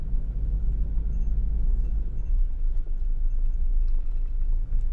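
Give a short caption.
Camper van driving on a narrow, winding road, heard from inside the cab.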